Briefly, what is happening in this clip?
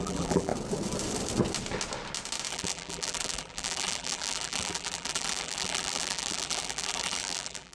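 Fireworks going off: a dense, continuous crackle punctuated by sharp bangs, with two brief lulls.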